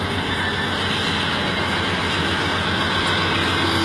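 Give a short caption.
Three Union Pacific diesel-electric locomotives approaching, their diesel engines running with a steady drone that grows gradually louder as they come closer.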